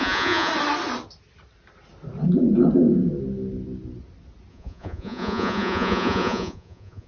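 Kitten hissing twice, long breathy hisses several seconds apart, with a louder drawn-out call that falls in pitch between them.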